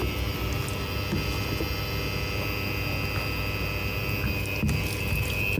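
Diced raw beef being pushed around a stainless steel frying pan with a silicone spatula: soft squishing and a few light knocks of the spatula on the pan, the loudest near the end, over a steady faint hum.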